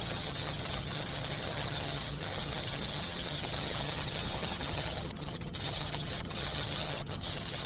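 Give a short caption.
Helicopter hovering low overhead during a sling-load hookup. Its rotors and engines make a steady, heavy noise with a thin high whine above it.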